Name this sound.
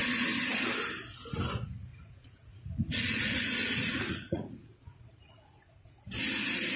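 masking tape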